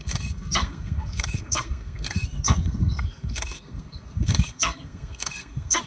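Camera shutters clicking in irregular runs, about two clicks a second, over a steady low rumble.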